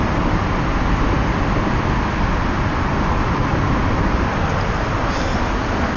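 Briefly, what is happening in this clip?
Steady rumble of traffic on the highway overpass overhead, an even noise with no distinct events.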